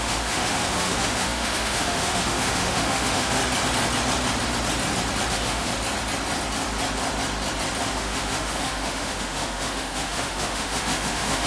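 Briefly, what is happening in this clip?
1926 Chevrolet Superior K's four-cylinder engine running steadily at idle, alive again after more than 35 years without running.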